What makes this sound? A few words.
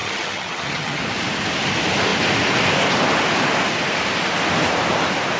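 noise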